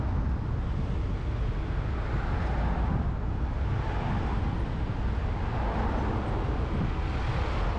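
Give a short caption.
Urban road traffic heard from a moving bicycle: a steady low rumble.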